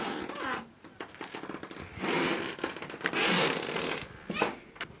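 Soft rustling and breathy hissing from people moving quietly, in several short bursts with a few small clicks.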